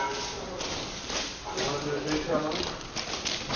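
Two children playing a hand-clapping game: a run of quick hand claps, about two or three a second, with their voices over them.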